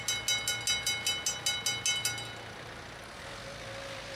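Level-crossing warning bells ringing in rapid strokes, about five a second, then stopping about two and a half seconds in as the barriers finish rising: the end of the warning cycle after the train has cleared. A low rumble continues underneath.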